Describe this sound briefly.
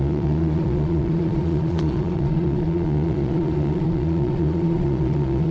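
Steady cabin drone inside an Airbus A320 on the ground, its engines at idle, with a constant low two-tone hum.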